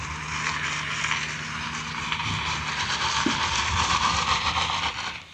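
Tow truck running steadily, a low hum under a hiss, while it pulls a pickup by cable; it fades out about four and a half seconds in. Then a loud steady beep sounds briefly near the end and cuts off abruptly.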